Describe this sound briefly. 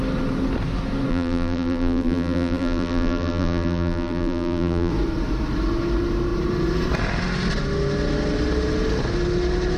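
McLaren 600LT Spyder's twin-turbo V8 pulling hard under acceleration, heard from inside the car.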